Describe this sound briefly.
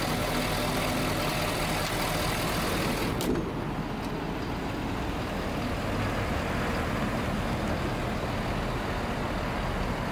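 Ford 6.7-litre Power Stroke V8 turbo-diesel idling steadily, heard close and bright with the hood open.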